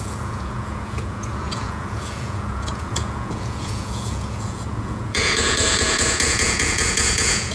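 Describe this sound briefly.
Utensil stirring and scraping thick brownie batter in a stainless steel mixing bowl.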